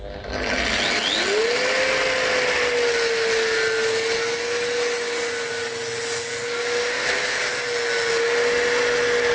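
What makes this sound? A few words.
angle grinder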